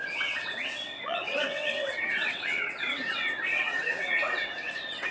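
Caged white-rumped shamas singing: a dense tangle of overlapping whistles, trills and chirps, with one long steady whistle held through the middle.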